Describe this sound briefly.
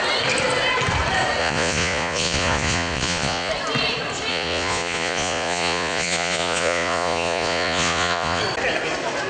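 Futsal ball being kicked and bouncing on a hard sports-hall floor.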